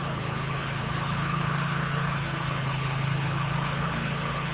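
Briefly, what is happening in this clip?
Water passing through a reservoir's main flood gate: a steady hum with a rushing hiss and two faint high whistling tones.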